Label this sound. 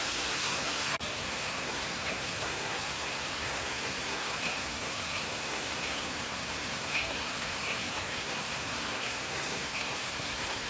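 running water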